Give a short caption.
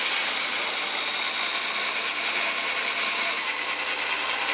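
Oliver 35 bandsaw cutting through a wooden bat blank: a steady sawing rasp with a high whine from the running blade.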